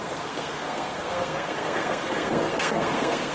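A diver entering the pool from a 1-metre springboard: a short, loud splash of water about two and a half seconds in, over a steady outdoor hiss.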